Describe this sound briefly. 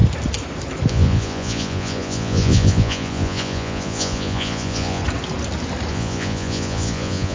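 Rainwater trickling and dripping down a metal ring rain chain (kusari-doi) from the eaves, with many sharp drips over a steady patter of rain.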